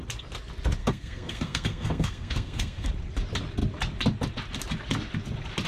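Freshly landed banded rudderfish thrashing on the boat's deck, their bodies and tails slapping the deck in quick, irregular thumps, several a second.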